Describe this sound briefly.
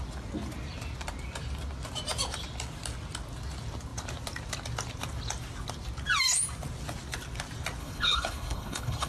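Golden snub-nosed monkey chewing pieces of apple and watermelon up close: a dense run of small crunches and wet clicks over a low steady rumble.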